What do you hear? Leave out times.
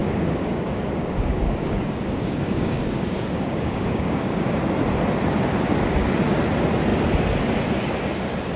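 Ocean surf breaking and washing up a sand beach in slow surges.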